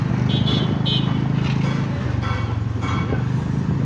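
Motorcycle engine running steadily at low speed while riding.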